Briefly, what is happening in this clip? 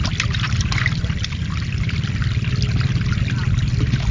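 Shallow floodwater running steadily across a dirt road.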